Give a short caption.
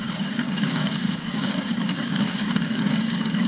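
A small engine running steadily.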